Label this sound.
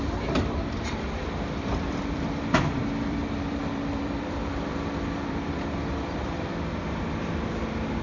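train door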